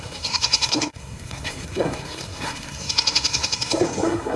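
Goats bleating several times, in short calls that bend in pitch, with a bunch of calls near the end. Twice a rapid, high chattering trill sounds over them, louder than the bleats.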